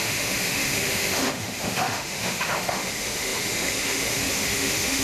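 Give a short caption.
Steady hiss of steam in the cab of an LMS Jubilee class steam locomotive, with clusters of metallic knocks and clanks as lumps of coal are broken with a hammer and shovelled into the firebox.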